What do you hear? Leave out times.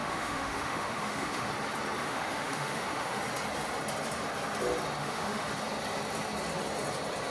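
Steady mechanical whir of radio-controlled model trucks and construction machines running.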